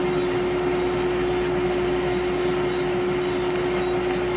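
Steady background hum with a single pitch held constant over an even hiss; nothing else happens.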